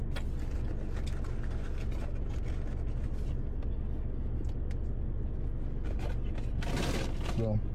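A steady low drone inside a car cabin, with faint scattered clicks of eating fries. About a second before the end, a short burst of hiss.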